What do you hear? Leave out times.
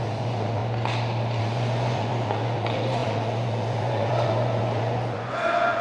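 Ice hockey play heard from rinkside behind the goal: skates scraping the ice, sharp clacks of sticks and puck, and players' short shouts, over a steady low hum.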